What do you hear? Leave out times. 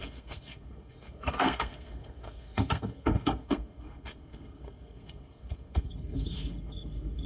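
Corded reciprocating saw cutting through a foam-core sandwich panel.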